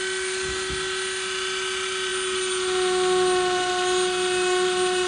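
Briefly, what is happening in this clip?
Dremel rotary tool with an engraving bit running at about 20,000 RPM and cutting into wood: a steady high whine that does not change in pitch and gets louder and quieter in steps.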